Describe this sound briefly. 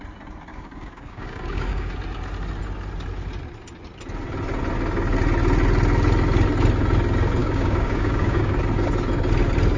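Massey Ferguson 1035 DI tractor's three-cylinder diesel engine running, heard across several abrupt cuts at changing loudness.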